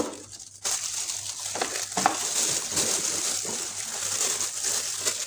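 Clear plastic bag crinkling and rustling as a salt and pepper grinder set is pulled from its cardboard box and handled in its wrapping. There is a short lull about half a second in, then steady crinkling.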